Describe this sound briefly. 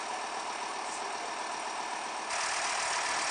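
Diesel engine of a small narrow-gauge tourist locomotive running steadily. Its tone changes abruptly a few times.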